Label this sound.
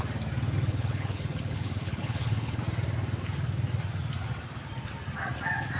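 rooster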